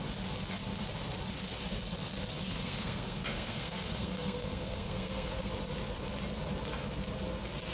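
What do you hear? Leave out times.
Seafood sizzling on a teppanyaki iron griddle, with a steady hiss and metal spatulas scraping and tapping the plate.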